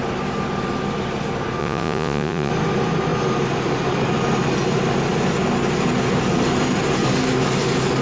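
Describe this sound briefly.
2TE25K two-section diesel locomotive hauling a freight train, its diesel engines running with a steady hum and a high whine, growing steadily louder as it approaches.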